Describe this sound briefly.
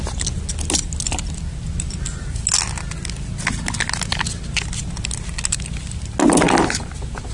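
Kinder Joy packaging crinkling and tearing: a paper leaflet is handled and a foil lid is peeled off the plastic cup, in scattered short crackles and clicks.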